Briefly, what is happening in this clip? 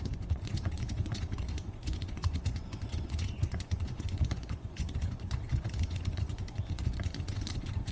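Fast typing on a Zouya GMK67 mechanical keyboard with Outemu Silent Toms silent tactile switches: a dense, continuous run of soft, deep keystrokes without sharp clicks.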